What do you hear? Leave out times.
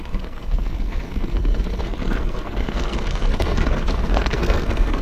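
Mountain bike ridden over rough, stony trail: continuous crunching and rattling of tyres and bike over loose stones, with heavy wind rumble on the microphone.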